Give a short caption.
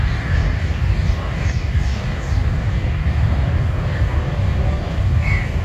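Birds calling in a park.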